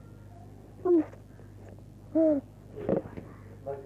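A newborn baby giving two short cries about a second apart, the first falling in pitch. A brief sharp noise follows near the end.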